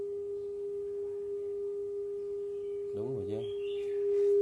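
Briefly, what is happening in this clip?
A steady 400 Hz calibration tone from a Nakamichi ZX-7 cassette deck, played while the deck's record and playback level is being checked and adjusted.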